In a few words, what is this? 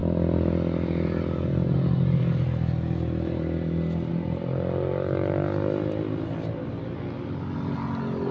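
road traffic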